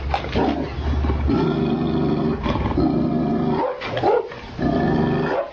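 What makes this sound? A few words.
dog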